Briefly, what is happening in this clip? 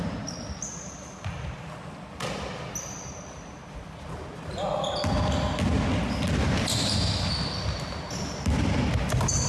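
A basketball bouncing on a hardwood gym floor, with sharp thuds echoing in a large hall, and players' voices calling out.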